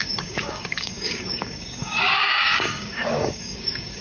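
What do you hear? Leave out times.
Red panda biting and chewing a peeled banana: faint wet smacking clicks.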